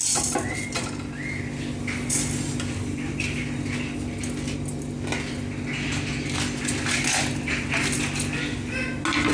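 Whole spices (black peppercorns, cumin, fennel seeds and dried red chillies) tipped from a plate into an aluminium kadai for dry-roasting, giving scattered clinks and scrapes of the plate and spices against the metal pan. The loudest clatter comes about nine seconds in.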